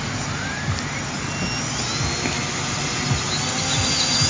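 Small electric RC plane's brushless outrunner motor and 6x4 propeller spinning up: a thin high whine, then a stack of tones slowly rising in pitch that climb sharply near the end as the throttle is opened for a hand launch.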